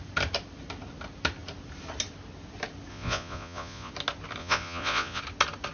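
Small precision screwdriver undoing the tiny screws of a laptop optical drive's metal mounting frame: faint, irregular clicks and ticks of the driver tip and small metal parts being handled.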